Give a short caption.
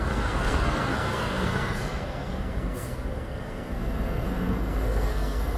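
Street traffic on wet roads: vehicles passing with a steady low rumble and the hiss of tyres on wet tarmac.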